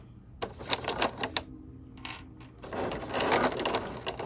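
Clear plastic blister tray crackling and clicking as small figure parts are pulled out of it: a few sharp clicks in the first two seconds, then a longer stretch of crinkling from about three seconds in.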